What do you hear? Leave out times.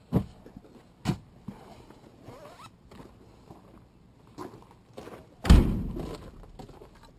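Scattered knocks, thuds and rattles of handling a cardboard box in a hatchback's cargo area, with footsteps on gravel.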